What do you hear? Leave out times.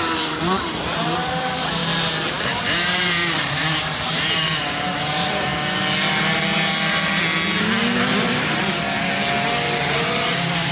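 Several small youth dirt bike engines revving up and down as the bikes ride around the track, with overlapping rising and falling engine pitches.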